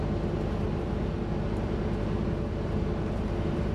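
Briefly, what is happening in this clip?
Scania engine of an Alexander Dennis Enviro 400 double-decker bus heard from inside the saloon, running steadily under load at a constant pitch as the bus travels along, with road noise.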